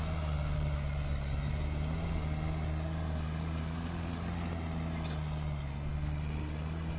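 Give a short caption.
Mahindra tractor's diesel engine running steadily under load as it pulls a heavily loaded trolley across loose dirt.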